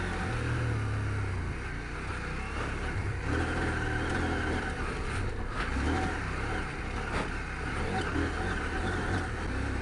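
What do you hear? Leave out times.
CF Moto 800MT Touring's parallel-twin engine running steadily at low speed on a dirt track, with a couple of brief knocks over bumps.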